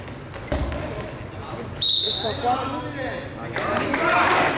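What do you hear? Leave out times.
A goalball thuds along the court.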